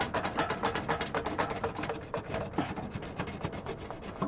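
A saw cutting back the metal headlight bracket behind a Honda Civic's front wheel to make room for the tyre. It gives a fast, uneven run of scraping and rasping strokes.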